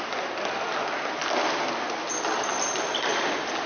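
Ball hockey play on an indoor court: a sharp knock of stick or ball about one and a half seconds in, then from about halfway on, several short high squeaks of players' shoes on the court floor over the hum of the hall.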